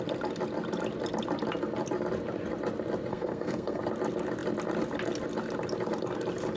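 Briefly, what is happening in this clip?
Ninja Specialty Coffee Maker brewing over ice: a stream of hot coffee runs and splashes into a plastic cup of ice, over a steady low hum.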